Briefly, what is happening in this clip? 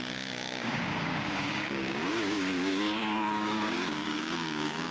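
Several off-road motocross motorcycle engines revving up and down, overlapping, as the bikes race around a dirt track.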